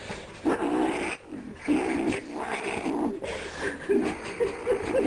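Kitten yowling and growling in protest, one drawn-out cry after another with short breaks, while it bites down on a cigarette that a hand is trying to pull from its mouth. This is the possessive guarding sound a kitten makes over a prize it won't give up.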